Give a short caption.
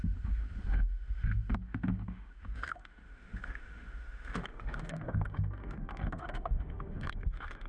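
Sound picked up by an underwater camera.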